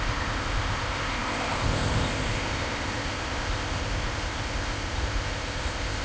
倉前路, 羅東鎮信義里 - At the roadside
At the roadside, Trains traveling through, traffic sound, Birds